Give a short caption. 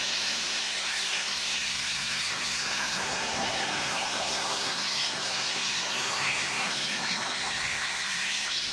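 CNC plasma cutter torch cutting quarter-inch steel plate.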